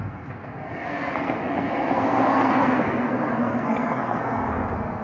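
A road vehicle passing: a steady rushing noise that swells to a peak about halfway through and then slowly fades.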